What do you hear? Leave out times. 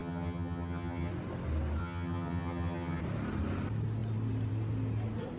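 Loud, dense hubbub of a busy covered market.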